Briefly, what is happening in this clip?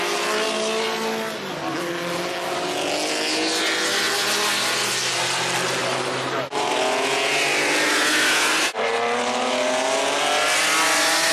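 Historic single-seater racing cars passing at speed, their engines loud and revving, the pitch rising and falling over and over as the cars go by and change gear.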